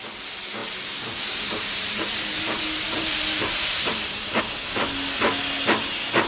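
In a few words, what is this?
steam locomotive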